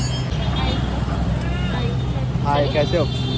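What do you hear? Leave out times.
Voices talking over steady street noise with a low hum.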